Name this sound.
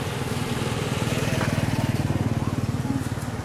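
motorcycle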